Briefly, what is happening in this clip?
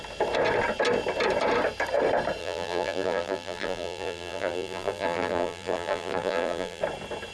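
Irregular clicking, rattling and scraping in a crab pot on the sea floor, heard underwater through the camera housing.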